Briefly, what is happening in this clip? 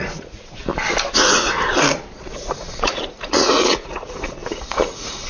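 Close-up sounds of a man eating braised pork belly with his hands: wet sucking, slurping and chewing in irregular bursts.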